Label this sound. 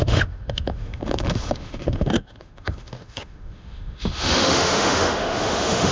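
wind and waves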